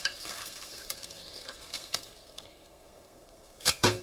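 Dry twigs, branches and dead grass crackling and snapping as they are handled and shifted, in scattered sharp snaps. Near the end, one loud sharp knock as a steel shovel blade is stabbed into the ground.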